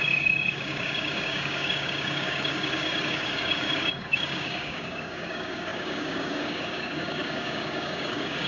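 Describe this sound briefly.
Metal lathe switching on and running steadily, its spindle and gearing humming.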